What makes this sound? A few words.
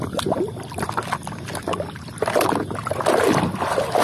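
water splashing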